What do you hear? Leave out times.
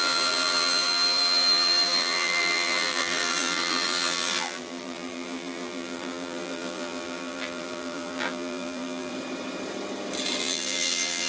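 Inca bandsaw cutting through a wooden board, the blade's rasping cut carrying a steady high tone.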